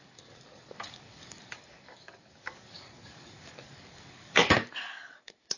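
A few faint clicks and taps of a 10 mm wrench working the engine-mount bolts of a minibike, then one louder, short metallic clatter near the end.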